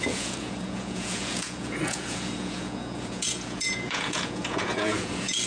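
Small pieces of gold-plated circuit board being snapped by hand and dropped into a glass jar: scattered sharp clicks and light glassy clinks, with one short ring about four seconds in.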